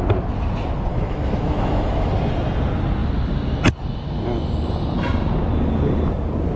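Steady road traffic noise from a busy multi-lane highway: a low rumble and hiss of passing vehicles. A single sharp click comes about three and a half seconds in.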